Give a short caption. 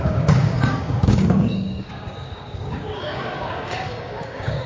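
Volleyball being played in a large gym: sneakers squeak in short high chirps on the hardwood court, the ball smacks off hands and the floor, and players' voices echo through the hall.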